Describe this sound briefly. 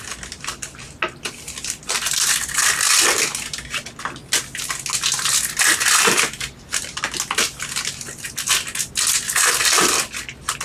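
Trading card packs and cards being handled.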